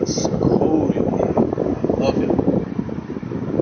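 Mercury Cougar's A/C blower on max at full fan speed, air rushing out of the dashboard vents and buffeting the microphone held close to them, a steady ragged rush.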